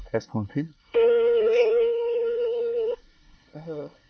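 Telephone ringback tone heard down the line while a call rings through: one steady ring of about two seconds, with a short spoken 'uh' just before it and a brief voice near the end.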